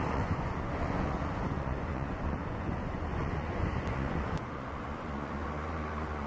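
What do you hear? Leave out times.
Steady outdoor background noise of distant road traffic, heaviest in the low end. It changes level abruptly a few times where the recording is spliced.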